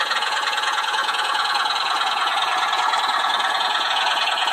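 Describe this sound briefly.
Model diesel locomotive with a DCC sound decoder running its engine sound while hauling a freight train, mixed with the fast rattle of the model wagons' wheels on the track.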